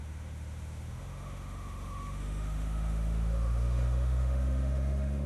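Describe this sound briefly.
A few sharp clicks.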